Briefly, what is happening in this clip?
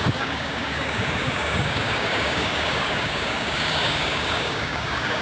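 Small waves breaking and washing up on a sandy shore, a steady rush of surf, with wind buffeting the microphone.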